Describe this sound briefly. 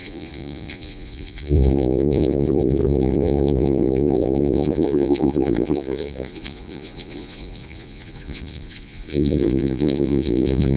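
Scuba diver's breathing heard through an underwater GoPro housing.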